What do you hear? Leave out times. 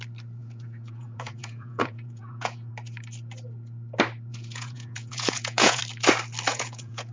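Hockey trading cards and their pack wrappers being handled.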